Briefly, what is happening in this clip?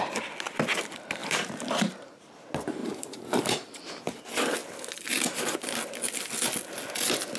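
A taped cardboard shipping box being opened by hand: packing tape tearing and crinkling and cardboard flaps rustling and scraping.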